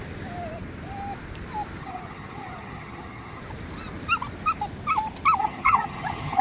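Cane corso puppy whimpering. Faint whines at first, then from about halfway a run of short, high-pitched whines, about two a second, growing louder.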